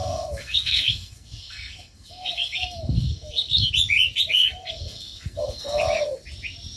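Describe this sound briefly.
Spotted doves cooing in short low phrases over the quick, bright chirps of red-whiskered bulbuls and other small songbirds, with a few wing flutters as birds come in to land.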